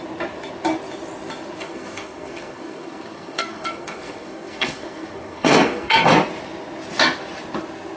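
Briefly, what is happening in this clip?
Kitchenware clatter: beef pieces tipped from a plate into a stainless steel pot and stirred in with a wooden spoon.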